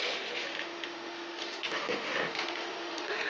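Chocolate streusel crumbs being tipped from a plastic mixing bowl and scattered by hand onto a cake in a springform pan. A short, louder rustle at the start is followed by fainter crumbly rustling and a few light clicks and taps.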